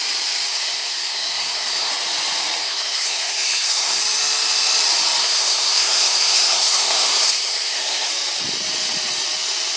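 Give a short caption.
Corded INTERTOOL DT 2204 electric chainsaw starting up and cutting through a log, its motor whine wavering as the chain bites into the wood.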